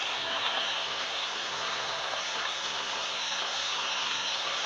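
Ground-beef smashburger patty sizzling steadily on a hot steel flat-top griddle, pressed flat under a burger press to sear the bottom.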